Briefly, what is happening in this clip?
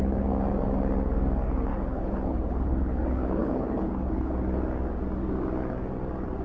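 A small electric motor spinning the plastic propeller of a homemade matchbox toy helicopter, a steady whirring hum with a fluttering rush of air.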